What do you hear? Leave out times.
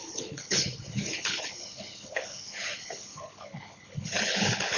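Cloth rustling as hands turn, fold and scrunch pieces of cotton fabric on a sewing table.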